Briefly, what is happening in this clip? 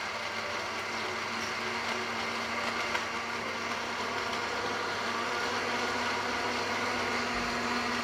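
Electric blender running continuously, grinding ice cubes and apple chunks with water into juice.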